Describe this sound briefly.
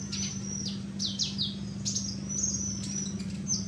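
Olive-backed sunbird calling: a rapid, continuous run of high, sharp chirps, many notes sliding downward, over a steady low hum.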